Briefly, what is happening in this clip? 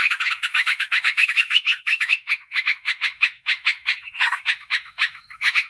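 Yellow-vented bulbul calls: a dense, rapid chatter of notes that goes on almost without pause, broken only by a few brief gaps. It is a lure-call recording meant to draw wild bulbuls.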